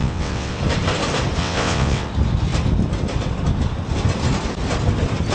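Road noise of a car driving at expressway speed: a steady low rumble and hiss of tyres and wind, with short sharp knocks about once a second.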